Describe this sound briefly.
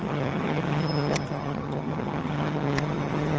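Southern Class 377 Electrostar electric train standing at a platform, its equipment giving a steady low hum, with scattered knocks and two brief high beeps.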